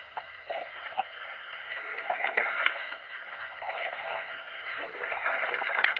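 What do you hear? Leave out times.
Kayak paddling: a double-bladed paddle dipping and pulling through the water in irregular strokes, with splashes and drips, as the kayak backs off from the bank cover.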